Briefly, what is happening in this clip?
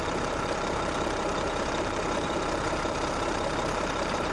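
Detroit Diesel Series 60 inline-six diesel engine of an MCI D4500 coach running steadily, holding one unchanging note.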